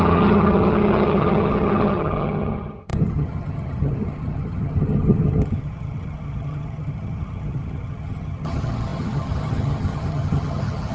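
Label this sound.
floatplane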